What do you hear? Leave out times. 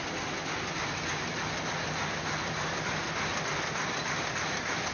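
Automatic paper bag making machines running: a loud, steady, dense mechanical clatter.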